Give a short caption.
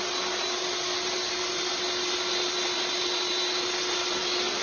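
APR AP73 electric high-pressure washer starting up as the trigger is pulled.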